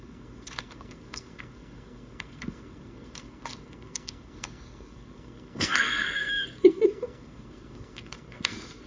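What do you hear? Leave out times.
A ferret pawing and mouthing a plastic TV remote: scattered light clicks and taps.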